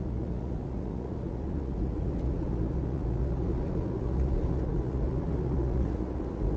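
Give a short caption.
Road and drivetrain noise inside the cabin of a Lexus RX 450h hybrid SUV driving in traffic.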